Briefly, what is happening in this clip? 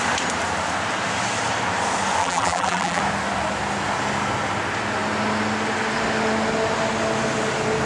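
Steady road traffic noise with a low engine hum throughout, swelling gently now and then.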